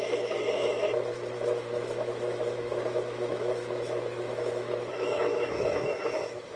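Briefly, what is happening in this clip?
Belt-driven wet grinder running steadily with a constant motor hum while the steel axe bit is pressed against the turning stone, giving a gritty grinding sound.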